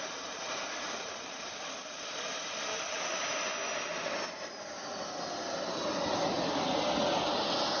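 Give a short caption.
Kingtech K140 model jet turbine in an F1 Fortune RC jet running as it taxis, a high whine over a rushing jet noise.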